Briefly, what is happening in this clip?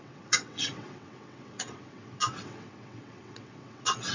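Metal spatula clinking against the steel flat-top griddle and a metal serving tray as souffle pancakes are lifted off: about a dozen sharp, irregular clinks with a brief ring.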